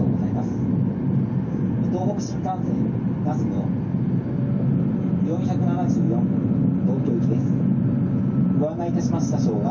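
Steady low rumble of an E2 series Shinkansen running at speed, heard inside the passenger car, with the conductor's public-address announcement coming and going over it.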